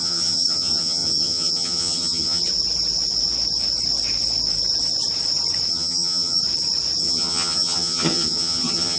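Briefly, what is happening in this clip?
Steady, high-pitched drone of an insect chorus.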